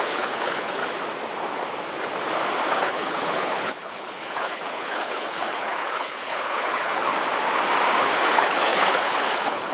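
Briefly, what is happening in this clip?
Airflow rushing over the microphone of a camera riding aboard a Multiplex EasyStar RC model plane in flight: a steady noisy rush that swells and fades several times.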